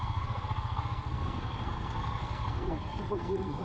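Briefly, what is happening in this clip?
Royal Enfield motorcycle engine running steadily under way, with a low pulsing exhaust rumble and wind noise on the handlebar-mounted camera's microphone.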